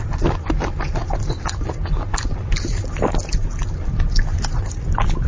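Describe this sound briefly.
Close-miked eating of roasted meat: steady chewing and biting with crackling crunches.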